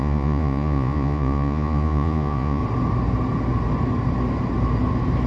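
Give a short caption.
Steady mechanical hum of café machinery with a low drone and a few faint steady tones.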